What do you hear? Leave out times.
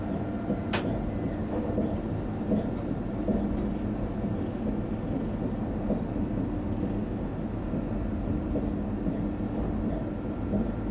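Electric train running at speed, heard from the front cab.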